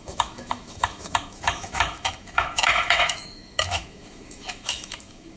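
A knife cutting a slice of treacle tart in a fluted glass flan dish: irregular crunching clicks and scrapes as the blade works through the biscuit base and knocks against the dish, busiest around the middle.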